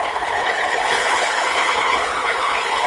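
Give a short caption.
Movie trailer soundtrack playing a steady, dense wash of rattling, mechanical-sounding effects.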